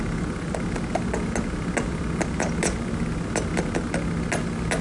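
A string of light, sharp clicks and taps at uneven spacing, about fifteen in all, over a faint steady hum.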